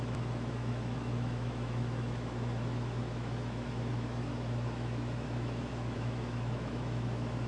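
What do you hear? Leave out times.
A machine's steady low electric hum over a light hiss, holding one even level and pitch throughout.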